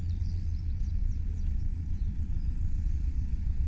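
Narrowboat's inboard diesel engine running steadily while cruising, a deep, even thrum, with a few faint bird chirps above it early on.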